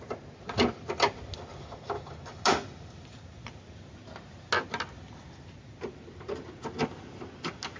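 Scattered light clicks and knocks of hands handling a newly fitted headlight assembly and its wiring, with one sharp click about two and a half seconds in.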